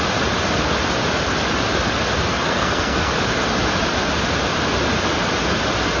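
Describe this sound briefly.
Creek water pouring over a low rocky cascade at a heavy flow: a steady, even rush of falling water.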